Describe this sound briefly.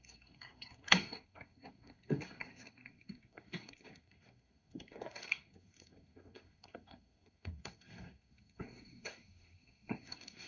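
Close-miked chewing and biting of a Baconator bacon cheeseburger and French fries, with irregular crunches and wet mouth clicks.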